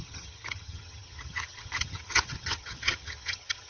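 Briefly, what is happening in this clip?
Pink Himalayan salt grinder twisted over the pot.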